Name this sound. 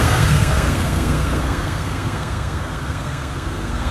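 background noise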